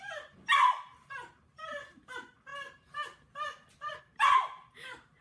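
A dog barking and yipping over and over in quick short calls, about two or three a second, with two louder barks, one about a second in and one near the end.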